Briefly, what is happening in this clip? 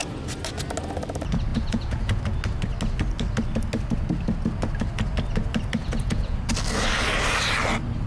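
Ladle scraping and tapping against a stainless steel mesh sieve as wet clay slip is worked through it: a stream of sharp clicks and scrapes.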